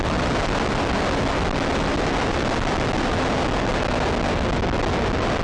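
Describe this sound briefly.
Onboard sound of a motorcycle at speed on a race track: loud wind noise on the microphone, with the engine note underneath rising and falling with the revs through the corners and the straight.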